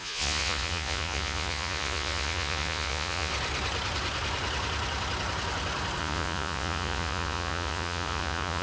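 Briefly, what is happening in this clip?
1973 Ford F-350's 390 V8 with a two-barrel carburettor firing up: a click or two.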